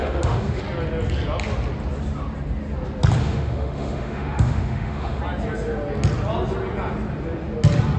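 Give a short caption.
Volleyballs being struck by hands in play: about five sharp smacks at irregular intervals, echoing in a large hall, over voices.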